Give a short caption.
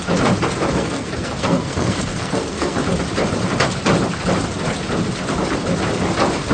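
Rain drumming steadily on a tin roof, with many single drops landing as sharp, irregular ticks. A bird calls in the background.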